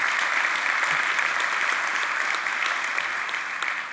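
Large audience applauding, a steady dense clapping that starts to die away near the end.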